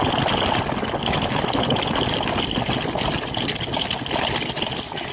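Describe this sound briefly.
Steady rustling and crunching of movement over a gravel and leaf-littered dirt trail, full of small crackles, with the microphone rubbing.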